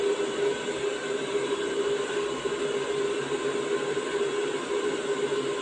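Handheld hair dryer running steadily as it blows short hair dry: an even blowing noise with a constant motor tone.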